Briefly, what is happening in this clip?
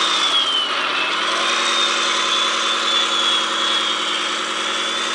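Simulated truck diesel engine sound from an RC model truck's onboard sound module, played through a small speaker with no deep bass, running steadily with revs dipping and rising.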